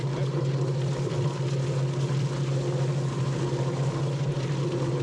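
Drum-style chicken plucker running with a steady hum, its spinning rubber-fingered plate tumbling a scalded chicken to strip off the feathers.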